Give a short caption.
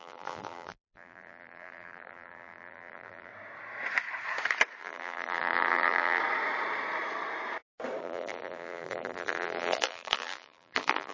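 Skateboard wheels rolling over concrete and asphalt, with many sharp pops and clacks as the board is snapped and landed. The sound cuts off abruptly several times where separate clips are spliced together.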